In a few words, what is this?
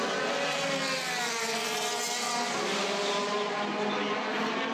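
race car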